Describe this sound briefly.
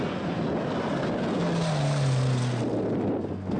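Small turbocharged hatchback race car's engine revving hard and lifting off as it is thrown through a cone slalom.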